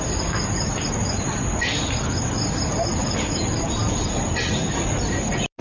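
Forest insects keeping up a steady, high-pitched drone, with a few faint bird chirps about one and a half seconds in and again near the end.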